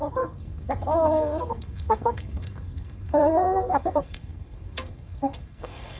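Hens clucking, with three drawn-out, wavering calls, amid many short sharp clicks of beaks pecking dried mealworms from a hand and off the dirt.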